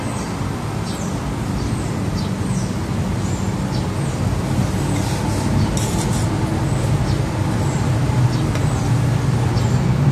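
Small birds chirping, short downward-sliding calls repeated at irregular intervals, over a low steady engine hum that grows louder near the end.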